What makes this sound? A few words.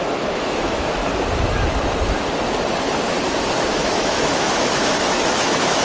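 cascade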